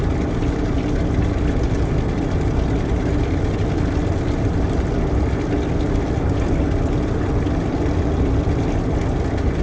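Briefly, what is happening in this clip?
Steady drone of distant ship engines heard across open water, with a constant low hum and no distinct events.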